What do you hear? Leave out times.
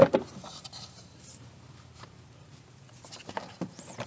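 Hard plastic air filter box lid of a Toyota Highlander being set over the filter and worked into place: scattered short knocks, scrapes and clicks of plastic on plastic.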